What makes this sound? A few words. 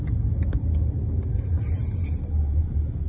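car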